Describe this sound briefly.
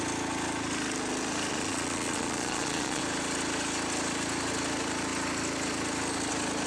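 Wheel Horse C-81 garden tractor's Kohler K181 single-cylinder engine running steadily while the tractor is driven.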